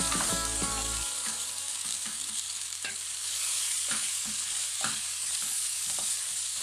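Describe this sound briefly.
Wooden spatula stirring and turning string hoppers (idiyappam) with vegetables in a non-stick wok, over a steady frying sizzle. Scattered sharp clicks come where the spatula knocks against the pan.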